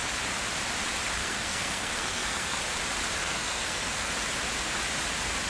Piata Unirii, Bucharest, Romania - Fountain in the daytime
Sitting on a bench, recording the fountain and people passing with the XY microphone of a Zoom H6.
Municipiul București, România, September 2019